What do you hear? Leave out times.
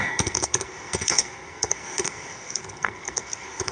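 Typing on a laptop keyboard: irregular key clicks in quick runs, with short pauses between words.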